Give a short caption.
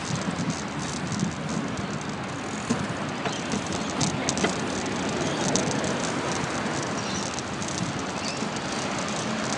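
Steady rustling outdoor noise of a phone camera moving along a path.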